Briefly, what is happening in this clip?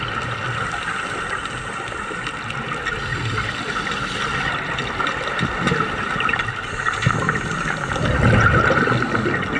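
Underwater sound from a dive camera.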